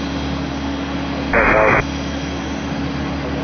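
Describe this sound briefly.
Air traffic control radio feed.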